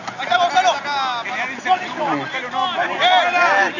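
Rugby players shouting and calling to one another during play, several men's voices overlapping.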